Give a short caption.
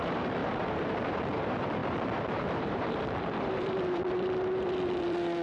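2007 Honda CBR600RR's inline-four engine running at racing revs, its note rising and falling slowly as the throttle is worked through corners, under heavy wind rush.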